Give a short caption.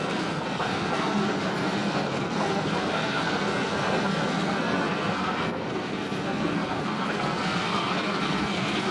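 Steam-hauled heritage train running, heard from a carriage window: the steady noise of the carriages and wheels on the track.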